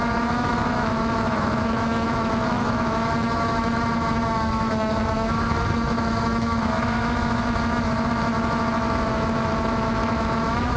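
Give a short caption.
MJX Bugs 3 quadcopter's four brushless motors and propellers whining steadily in flight, heard from the camera on board, the pitch dipping and rising briefly a few times as the throttle changes.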